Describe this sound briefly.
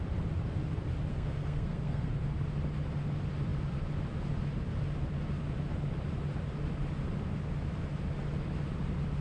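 Wind buffeting the microphone and water rushing along the hull of a moving fishing boat, over the steady low hum of its outboard engine.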